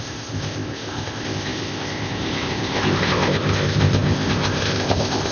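A motor vehicle's engine humming low and steady, growing louder over the first half and easing off near the end, as of a vehicle passing by.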